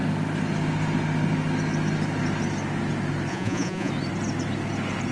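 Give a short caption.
Waterfront ambience: a steady mechanical hum with scattered bird calls.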